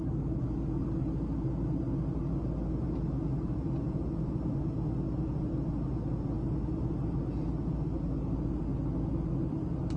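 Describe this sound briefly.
Steady cabin noise inside a Boeing 737-700 airliner in flight: the low, even rumble of its CFM56 turbofan engines mixed with the rush of air along the fuselage.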